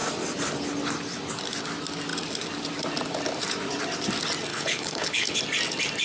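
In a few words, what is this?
tool handling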